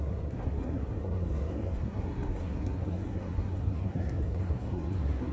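Harbour tug's diesel engines running with a steady low rumble, with a few faint, brief higher tones over it.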